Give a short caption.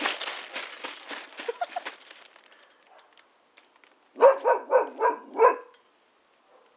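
Young Labrador x Staffordshire bull terrier puppy barking: first a quick run of four barks.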